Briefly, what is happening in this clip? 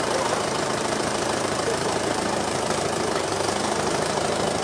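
Doe Triple D tractor's twin Fordson Super Major diesel engines running with a knocking diesel clatter as it pulls out of the barn under power.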